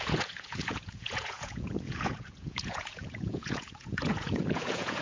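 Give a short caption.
Shallow water splashing and sloshing in uneven bursts, as when water is stirred and scooped by hand in search of fish.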